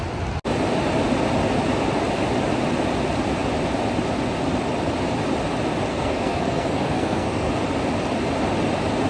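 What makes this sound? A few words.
rain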